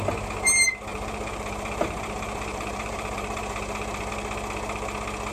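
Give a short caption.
Old farm tractor's engine running.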